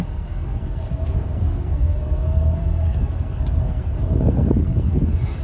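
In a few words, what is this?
car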